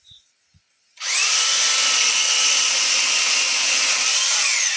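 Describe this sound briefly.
Black & Decker PS7525 electric pole saw.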